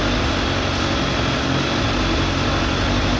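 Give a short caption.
Suzuki GSF600 Bandit's inline-four engine idling steadily at a low idle. The owner suspects a vacuum leak at one of the carburetor intake boots and takes the idle mixture screws to be set too rich.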